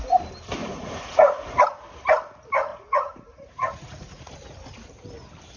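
A dog barking in a quick run of about six barks, roughly two a second, then falling quiet.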